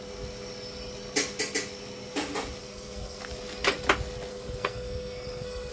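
Multimeter probes and leads being put down on a workbench: a scattering of light clicks and knocks in small clusters, the loudest about three and a half seconds in, over a steady electrical hum.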